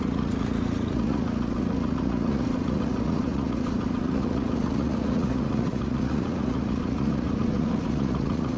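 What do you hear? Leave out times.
Sears Suburban 12 garden tractor engine running at a steady speed.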